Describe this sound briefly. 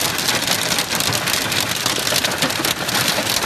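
Hail and heavy rain pelting a car's roof and windscreen, heard from inside the cabin: a loud, dense, unbroken clatter of countless small impacts.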